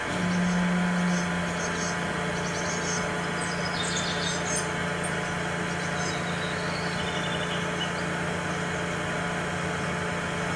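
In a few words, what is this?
machine hum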